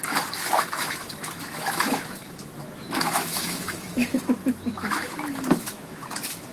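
Giant schnauzer splashing in bathwater in repeated bursts. About halfway through there is a short run of low vocal sounds from the dog.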